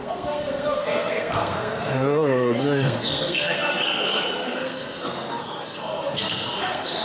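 Basketball dribbling on a hardwood gym floor, with short sneaker squeaks and echoing shouts from players in the gym. A man's voice calls out briefly about two seconds in.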